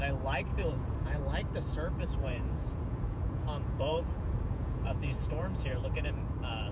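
Steady low road and engine rumble inside a car driving at highway speed, with a voice talking over it.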